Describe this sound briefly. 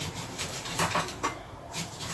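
Knife cutting a lemon on a plastic chopping board: a handful of quiet, uneven knocks as the blade meets the board.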